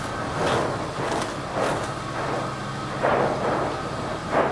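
Basaltic fissure eruption's lava fountains roaring continuously, swelling in irregular surges.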